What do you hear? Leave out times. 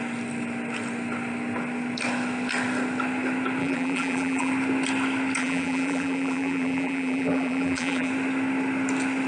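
Close-up chewing of a chicken burger.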